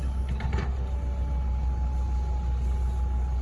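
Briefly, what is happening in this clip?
Hitachi Zaxis 110 excavator's diesel engine running steadily under load, with a faint hydraulic whine that comes and goes as the boom, arm and bucket move.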